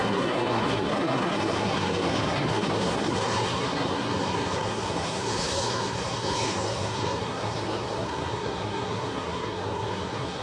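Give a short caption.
Vintage passenger carriages rolling past on steel rails, their wheels clicking over the rail joints with a steady rumble.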